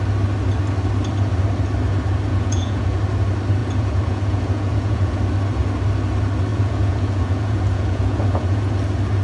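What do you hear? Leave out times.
Chicken and onions frying in a pot: a steady sizzle with a few scattered pops, over a steady low hum.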